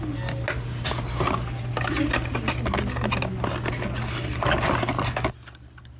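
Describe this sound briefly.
Handling noise from a small cardboard product box being turned over in the hands: scattered taps, clicks and rustles.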